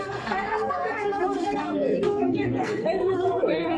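Several people talking at once: overlapping chatter of voices throughout.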